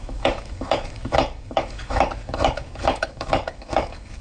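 Chef's knife slicing a garlic clove on a cutting board: about ten sharp knocks of the blade on the board, roughly two a second.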